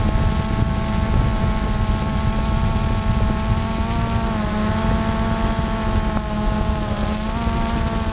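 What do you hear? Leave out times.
Multirotor drone's electric motors and propellers whining, picked up by the drone's own camera over heavy wind rumble, the pitch wavering up and down as the throttle changes.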